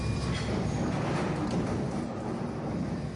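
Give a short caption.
200-ton Niagara SC2-200-144-30 mechanical punch press running, a loud, steady heavy rumble with a low hum underneath and a faint high whine that comes and goes.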